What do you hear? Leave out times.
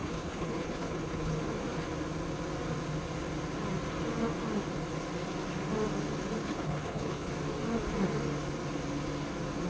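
Honeybees buzzing close by at a hive entrance: a steady hum with wingbeat tones drifting up and down as bees fly past.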